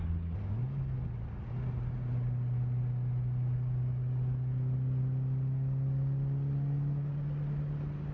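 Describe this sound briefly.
Turbocharged 4G63 four-cylinder engine of a first-generation Eagle Talon, heard from inside the cabin as a steady drone at highway cruise with road noise.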